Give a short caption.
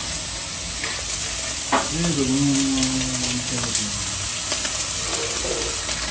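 Yak chili dry frying in a pan: a steady hissing sizzle, with a few sharp clicks of a cooking utensil stirring it.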